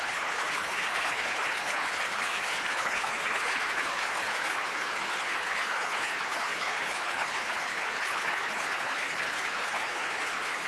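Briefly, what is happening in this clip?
A large audience applauding.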